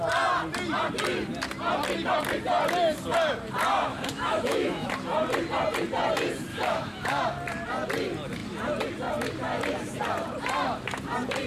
15O - Occupy Den Haag, Malieveld
15 October 2011, 13:00